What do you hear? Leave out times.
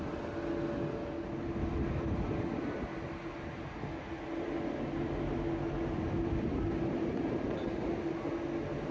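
Car ferry's engines droning steadily, a constant hum of a few steady tones over an uneven low rumble.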